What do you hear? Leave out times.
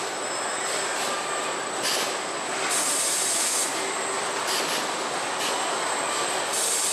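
Car body-shop robot cell running: a steady mechanical din of industrial robots and equipment.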